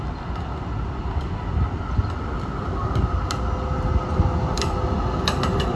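A Melbourne A-class tram approaching and pulling in along the track, its running rumble growing steadily louder, with a handful of sharp clicks from the wheels on the rails in the last three seconds.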